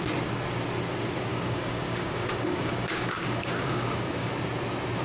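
Sharp plastic clicks as the paper trays of an HP DeskJet 1010 inkjet printer are opened: one loud click about a quarter second in, then a couple of fainter ones and two more clicks close together about three seconds in, over a steady low hum.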